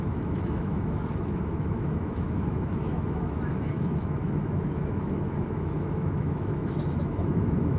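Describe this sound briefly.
Steady low rumble inside a Boeing 737 passenger cabin as the jet taxis: the engines at taxi thrust and the airframe rolling over the taxiway, even in level throughout.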